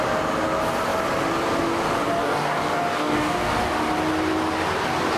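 Brookville BL36PH diesel locomotive pulling a train past at close range, its engine running loud and steady under power with a few humming tones in the noise.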